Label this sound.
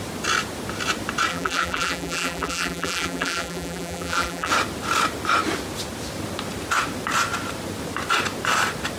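palette knife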